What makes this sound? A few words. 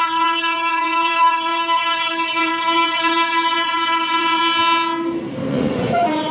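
train horn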